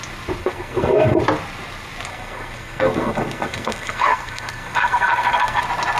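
Pancake frying in a skillet with a soft sizzle, broken by scattered clicks and scrapes as a spatula is worked under the pancake, busiest near the end as it is lifted to turn.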